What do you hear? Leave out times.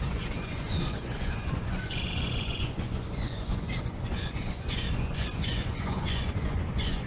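Wild birds chirping and calling over road traffic.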